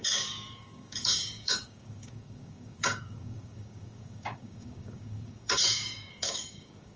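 A series of about eight light knocks and clinks, spaced irregularly, several of them with a short metallic ring: small things being handled against stainless steel.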